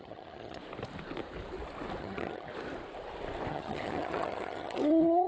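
Rushing water of a fast trout stream, with some irregular water and handling noise as a hooked trout is brought to the net. About five seconds in, a man's loud rising "ooh" cuts in over it.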